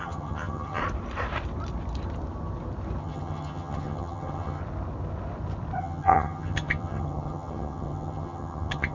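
Dog-training clicker clicking in quick double snaps as the dog runs in to the handler's call, marking the recall, then clicking again later while he sits. A short whimper from the dog about six and a half seconds in.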